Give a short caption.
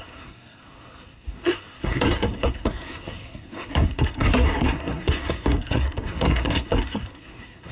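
Repeated thuds and rustling of a child jumping and flopping onto a bed and pillows, coming in bursts with short pauses.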